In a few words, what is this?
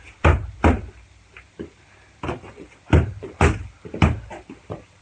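boxing pads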